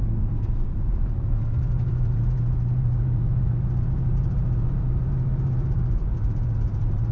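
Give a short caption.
Car driving along a street: steady engine hum and tyre road noise.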